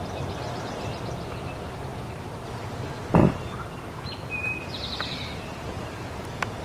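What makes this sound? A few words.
turkey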